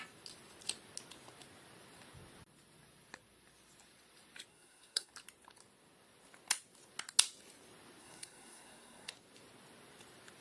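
Small clicks and taps from hands handling a GoPro HERO 12 action camera, scattered irregularly, with the sharpest two about seven seconds in.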